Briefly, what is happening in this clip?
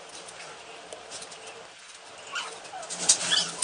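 Plastic clicks and snaps of a laptop's bottom cover being pressed down onto its clips.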